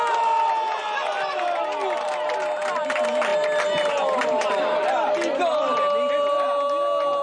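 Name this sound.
commentator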